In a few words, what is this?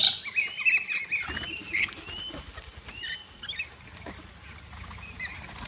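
parrot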